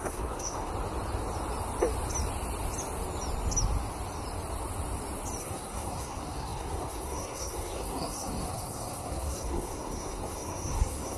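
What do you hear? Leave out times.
Eastern kingbirds giving many short, high chirps scattered throughout, over a steady drone of insects.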